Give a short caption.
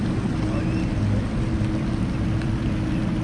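Boat engine running steadily at low speed, a constant hum with water and wind noise over it.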